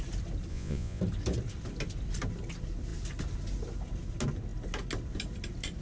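Steady low rumble of wind and water around a small boat, with a scatter of sharp clicks and knocks from about half a second in as a line is hauled aboard.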